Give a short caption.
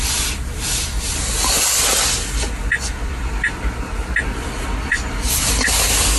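Soft rustling handling noise under a low steady rumble.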